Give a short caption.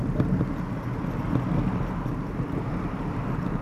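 Steady low rumble of queued, slow-moving road traffic, with wind on the microphone.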